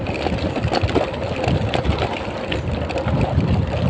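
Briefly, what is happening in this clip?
Riding a bicycle along a dirt path: wind buffeting the microphone and the rumble of the tyres on the rough surface, with an occasional knock from a bump.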